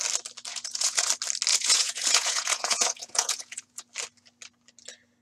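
Foil trading-card pack being torn open and crinkled: a dense crackle for about three and a half seconds, thinning to a few scattered crinkles near the end.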